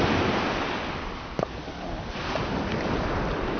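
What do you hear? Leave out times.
Small surf breaking and washing up a sandy beach.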